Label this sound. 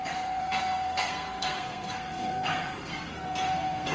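hammer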